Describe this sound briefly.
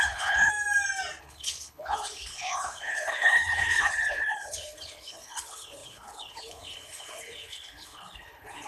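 A rooster crowing several times in long, drawn-out calls.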